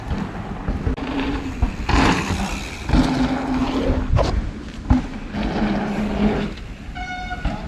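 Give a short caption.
Mountain bike ridden fast down a dry dirt trail, heard from a bike-mounted camera: loud wind on the microphone over tyre rumble and rattling.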